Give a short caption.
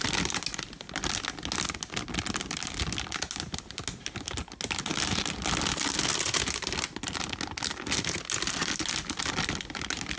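Clear plastic bags crinkling and crackling as they are handled, with the plastic model-kit runners inside shifting against the film. The crackle begins a moment in and keeps going, dropping away only briefly a few times.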